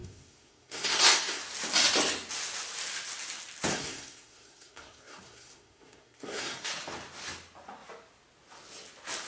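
Unpacking noise: plastic wrapping rustling and crinkling as accessories are pulled out of a cardboard box, with a few sharp knocks as items are set down on the workbench.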